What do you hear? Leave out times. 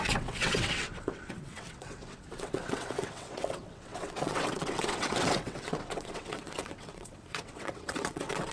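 Irregular rustling with scattered clicks and light knocks: hands working a transport box and the wooden coop's door as quail are moved into the coop.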